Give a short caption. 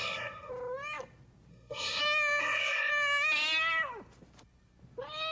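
Domestic cat meowing, three drawn-out meows in a row.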